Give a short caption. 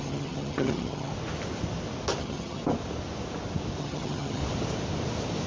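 Steady wind noise on the microphone, with several short sharp clicks or knocks scattered through.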